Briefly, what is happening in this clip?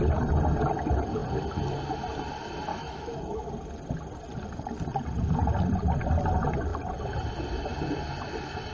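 Scuba regulator breathing heard underwater.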